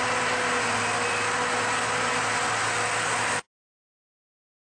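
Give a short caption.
Log truck engine running steadily, with a steady hum over a wide hiss.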